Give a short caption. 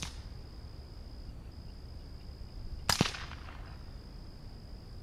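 Four .22 rimfire rifle shots.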